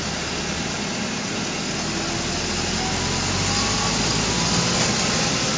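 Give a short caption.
Cabin noise of a Volvo B5LH hybrid double-decker bus on the move, heard from the upper deck.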